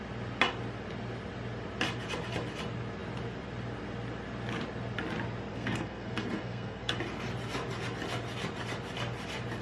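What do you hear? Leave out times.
Steel spatulas scraping, smoothing and tapping on the frozen metal plate of a rolled-ice-cream cold plate as chocolate ice cream is spread and scored, with frequent sharp clicks of metal on metal. A steady low hum runs underneath.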